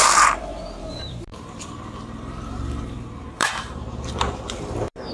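Car tyre rolling over and crushing small plastic and candy items on asphalt: a loud crunching burst right at the start, a single sharp crack about three seconds in, then a few lighter cracks.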